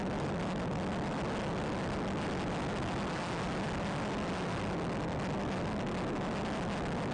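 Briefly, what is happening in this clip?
Police cruiser driving fast on the highway: a steady, loud engine drone with road and wind noise, unbroken throughout.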